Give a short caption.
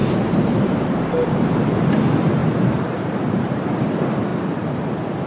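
A low, steady rumbling drone.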